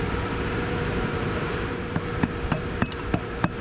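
Steady machinery hum with a constant tone, and in the second half about seven sharp metallic clicks as a metal pump-motor coupling flange is worked down onto the keyed motor shaft.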